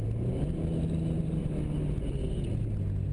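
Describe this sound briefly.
Ford Sierra Cosworth's turbocharged four-cylinder engine heard from inside the cabin while lapping a race track.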